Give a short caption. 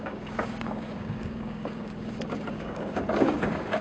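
Small boat's engine running with a steady low hum while the boat moves through floating brash ice.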